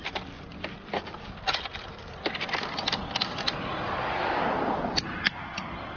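Clattering clicks and knocks of plastic parts as an upright vacuum cleaner, its ribbed hose and power cord are handled with gloved hands. A brief rushing noise swells and fades about four seconds in.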